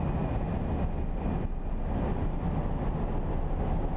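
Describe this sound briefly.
Turbocharged VW VR6 engine and road noise from inside the car's cabin, running hard at highway speed.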